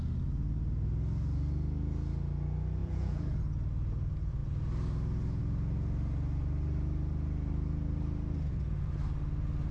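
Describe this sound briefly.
Car engine and exhaust under hard acceleration.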